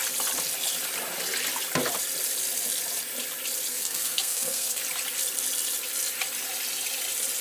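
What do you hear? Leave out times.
Kitchen tap running into a plastic bowl in a stainless steel sink while hands rinse small fish under the stream.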